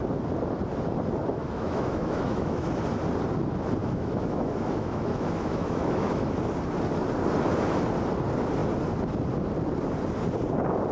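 Wind buffeting the microphone on a boat under way, over a steady rush of water and waves.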